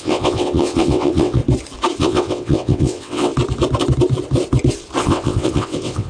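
Ballpoint pen writing on graph paper: a quick run of faint scratching strokes as the pen tip draws letter after letter.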